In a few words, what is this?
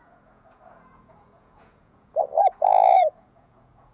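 dove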